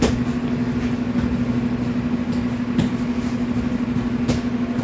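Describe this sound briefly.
Steady low hum of background room noise, with a few faint clicks and rustles as kittens paw and mouth at a hand on a fabric-covered couch.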